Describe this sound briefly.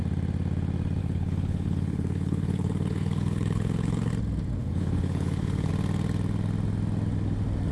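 Yamaha XVS1300CU Stryker's V-twin engine running under way, heard from the rider's seat.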